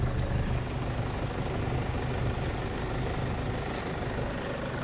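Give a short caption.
Kia Sorento 2.5 CRDi four-cylinder common-rail diesel engine idling steadily.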